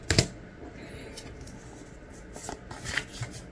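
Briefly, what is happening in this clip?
Pokémon trading cards being handled and slid through a stack by hand.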